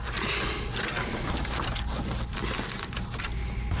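Round metal-framed mirrors and a piece of cardboard being handled, giving a run of scraping, rustling and light knocks.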